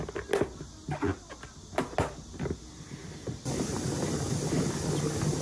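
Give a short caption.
Plastic salad spinner: clicks and knocks as the basket of washed lettuce is set into the bowl and the lid fitted.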